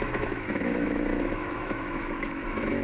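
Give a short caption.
Enduro dirt bike engine running under way on a rocky trail, rising and falling with the throttle.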